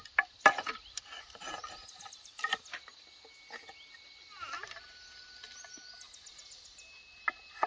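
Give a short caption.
Bamboo being cut and handled with a large knife: irregular sharp taps, chops and the clatter of split bamboo strips knocking together.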